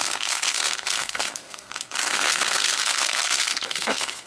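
Clear plastic packaging bag crinkling as hands handle it, in two spells with a short pause about one and a half seconds in, dying away near the end.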